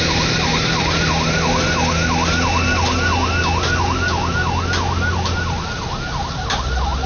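Escort vehicle siren on a fast yelp, sweeping up and down about three times a second, over the steady low drone of heavy diesel truck engines in a slow-moving oversize-load convoy.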